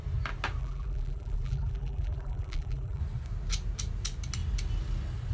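Sharp clicks and light metal taps as the small metal parts of a dismantled vacuum-cleaner motor are handled and set down. The clicks are scattered, with a quick run of them about two-thirds through, over a steady low hum.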